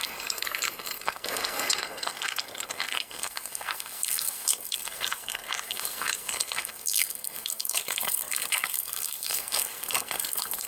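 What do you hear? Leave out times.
Close-miked chewing of a giant cheese ball: bread crust crunching and stretchy melted cheese being chewed, with many irregular sharp mouth clicks and smacks.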